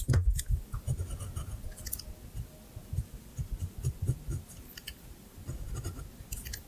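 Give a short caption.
Pencil drawing on paper: the hand and pencil rubbing and bumping on the sheet, with many irregular low knocks and a few sharp clicks.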